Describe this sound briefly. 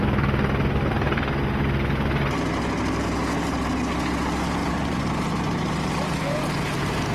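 Boat engine running steadily with a low hum, starting after a moment of silence.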